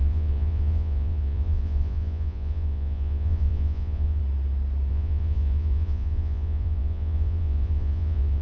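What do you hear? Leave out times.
Daimler-engined Wright StreetLite single-deck bus running at steady motorway speed: a loud, even low engine drone with road and tyre noise, heard from inside the passenger saloon.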